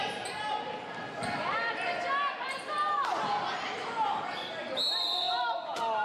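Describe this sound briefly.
A basketball bouncing on a hardwood gym floor during a youth game, with players, coaches and spectators calling out, the sounds reverberating in the large hall.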